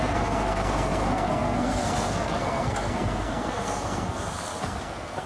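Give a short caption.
CrossCountry InterCity 125 (HST) running past along the platform.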